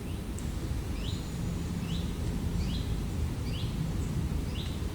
Soundscapes > Nature
20250910 14h10 Gergueil forret West Q5
Subject : Ambience recording of the western forest in Gergueil. Date YMD : 2025 September 10 around 14h10 Location : Gergueil 21410 Bourgogne-Franche-Comte Côte-d'Or France Hardware : Dji Mic 3 internal recording. Weather : Processing : Trimmed and normalised in Audacity. Notes : Left the mic under a steep rocky formation going down the "combe".